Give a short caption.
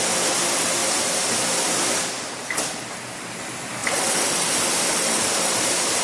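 Veer Advance-812 TMT wire straightening and cutting machine running with a steady mechanical hum and noise.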